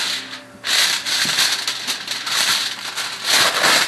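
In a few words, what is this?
aluminum foil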